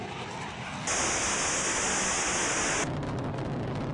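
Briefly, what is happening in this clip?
A quick string of loud clips.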